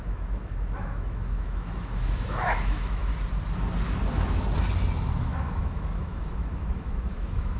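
Box truck idling in the street: a steady low engine rumble, with a short rising squeak about two and a half seconds in.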